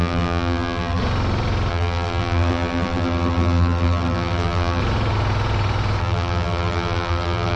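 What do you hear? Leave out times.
Motorcycle engine running at low, steady revs while the bike is ridden slowly over a sandy beach track.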